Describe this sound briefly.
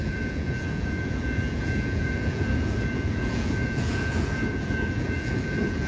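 Train rail cars rolling along the track: a steady, continuous rumble with a thin, steady high whine above it.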